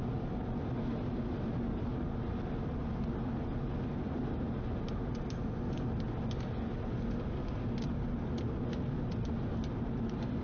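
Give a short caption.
Steady road and running noise of a car being driven, with a low, even hum and a few faint clicks. It starts suddenly and holds level.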